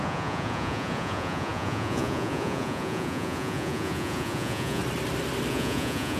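First-generation Honda NSX's V6 engine running as the car pulls out and drives slowly past. The engine note grows a little louder in the second half.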